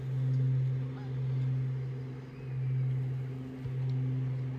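Base blower fan of an airblown Christmas inflatable running, a steady low electric hum that swells and fades about once a second.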